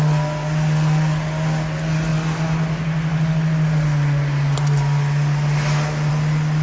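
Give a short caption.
Honda Civic engine heard from inside the cabin under hard acceleration: the revs climb steadily for long stretches.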